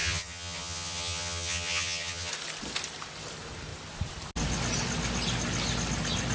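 Dirty wastewater from a backwashed pond pressure filter pouring out of a corrugated waste hose onto the ground, a steady splashing trickle. It cuts off abruptly a little past halfway and a steady low rumble takes over.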